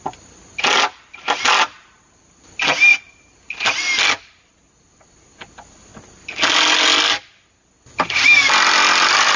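Cordless driver driving screws into treated pine boards. A run of short trigger pulls, each with a brief rising whine of the motor, is followed by two longer runs about six and a half and eight seconds in as screws are driven home. Crickets chirp faintly and steadily behind it.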